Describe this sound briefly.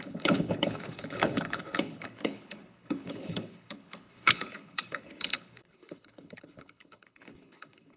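Stiff 6 gauge wire being worked into a generator inlet's terminal, with a screwdriver on the terminal screw and a steel electrical box being handled.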